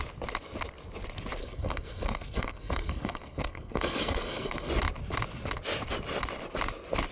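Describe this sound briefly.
Rattling and irregular knocks of a bike ridden fast over a rough, stony dirt trail, tyres crunching on loose gravel, over a low rumble of wind on the microphone.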